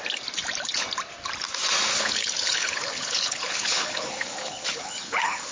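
Cooking oil being poured, a trickling, splashing pour of liquid with small crackling clicks.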